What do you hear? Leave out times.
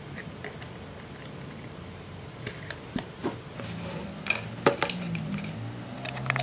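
Irregular small clicks and taps of plastic parts, a servo and wire leads being handled and fitted into a 3D-printed plastic boat hull, with a few sharper clicks.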